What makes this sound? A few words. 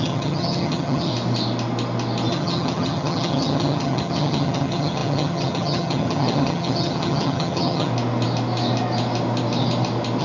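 hum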